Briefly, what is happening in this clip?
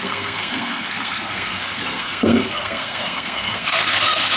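Chicken, onions and mushrooms sizzling in a frying pan on a gas burner as the mushrooms give off their water.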